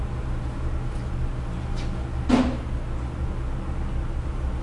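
A steady low hum, with a single sharp knock about halfway through and a fainter click just before it.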